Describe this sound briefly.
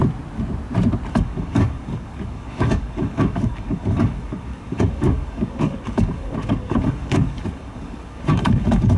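Gloved hands working a gear knob and leather shift gaiter onto a manual gear lever.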